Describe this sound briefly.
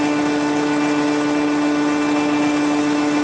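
Screw-making factory machinery running with a steady hum of several held tones.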